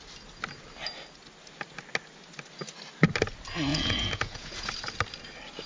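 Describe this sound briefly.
Metal climbing gear, carabiners and protection on a trad rack, clinking in scattered light clicks as the climber moves.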